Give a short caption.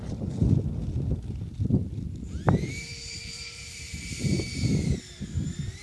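Electric ducted-fan motor of an E-flite FJ-2 Fury RC jet whining on the ground, its pitch rising and falling with the throttle.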